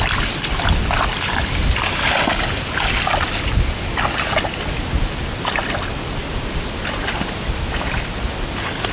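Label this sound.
rustling grass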